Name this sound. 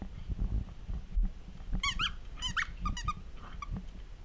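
dog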